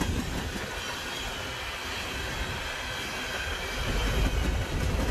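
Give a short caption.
Freight train of open-top coal cars rolling past at close range: a steady rumble of steel wheels on rail, with repeated clacks as the wheels cross the rail joints.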